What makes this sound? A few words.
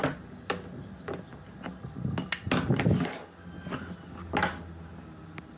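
workshop handling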